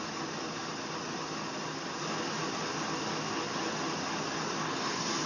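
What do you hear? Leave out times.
Tool-post grinder on a lathe resurfacing a clutch flywheel face: the steady hiss of the grinding wheel on the spinning metal, over the hum of the belt-driven grinder and lathe.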